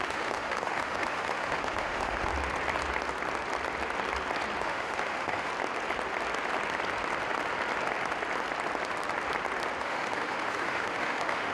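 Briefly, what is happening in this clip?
Audience applauding: dense, steady clapping that breaks out all at once and keeps up at an even level.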